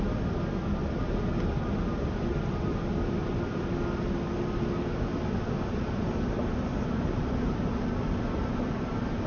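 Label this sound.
wind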